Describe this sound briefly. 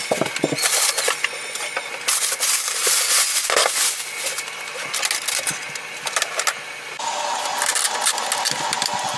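Hand unboxing of a printer: cardboard box and packing handled with many irregular clicks, knocks and scrapes.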